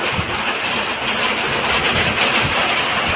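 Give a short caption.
Steady hiss of heavy rain falling on the roof, an even wash of noise with scattered faint ticks.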